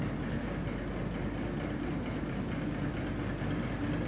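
Heavy diesel engine of a wheel loader running steadily under load as it pushes a dead wheel loader, with no changes in pace.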